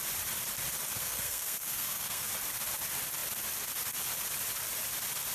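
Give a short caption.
Torrential thunderstorm rain: a steady, heavy hiss of rain pouring onto roofs, lawns and pavement.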